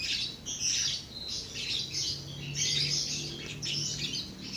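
Many small birds chirping outside, short calls coming quickly and overlapping.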